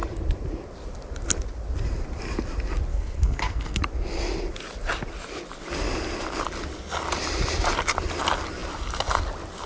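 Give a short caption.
Close handling noise from an angler unhooking and holding a small largemouth bass and moving the rod: scattered clicks, scrapes and rustles, steady in number, over an uneven low rumble.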